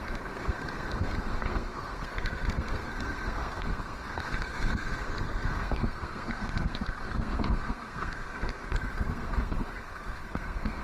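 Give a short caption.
Spinning reel being cranked to retrieve line.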